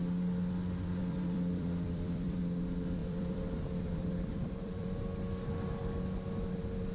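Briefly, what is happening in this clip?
Boat's outboard motor running at low speed.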